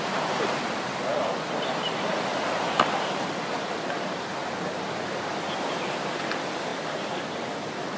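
Steady outdoor waterfront ambience: a continuous wash of sea waves with a single sharp click about three seconds in.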